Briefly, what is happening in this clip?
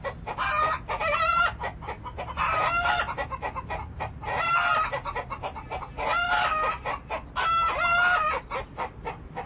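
Chickens clucking.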